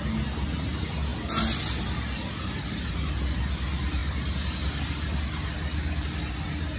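Traffic on a wet city street: a steady low rumble of heavy vehicles, with a short, sharp hiss about one and a half seconds in.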